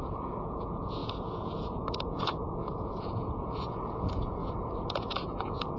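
Car driving along a main road, heard from inside the cabin: steady road and tyre noise with a few light ticks and rattles. The sound cuts out for a moment near the end.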